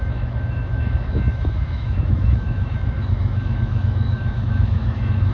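Diesel locomotives of an approaching CSX freight train running, a steady low rumble.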